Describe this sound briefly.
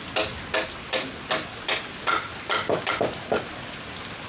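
A blade chopping hollow bamboo.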